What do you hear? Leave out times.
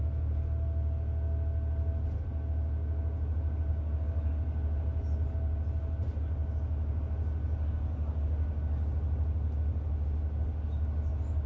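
Alexander Dennis Enviro400 MMC double-decker bus running at speed, heard from inside the passenger saloon: a steady, loud low engine and road drone.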